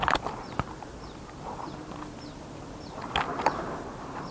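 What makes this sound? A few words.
bird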